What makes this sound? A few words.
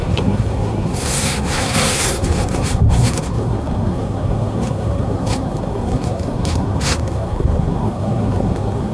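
soil scraping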